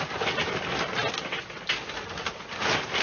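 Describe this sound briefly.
Weber charcoal briquettes poured from their bag into a metal charcoal ring on a kettle barbecue's charcoal grate: a dense clatter of many small knocks as the briquettes tumble onto each other and the metal.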